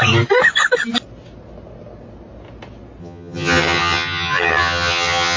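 Short choppy voice sounds, then after a quiet gap a steady background hiss in which a cat gives one brief meow.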